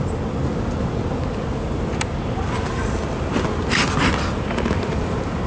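Honeybees humming around an open hive. A sharp click about two seconds in and a louder knock and scrape about four seconds in come from a metal hive tool prying at the wooden frames.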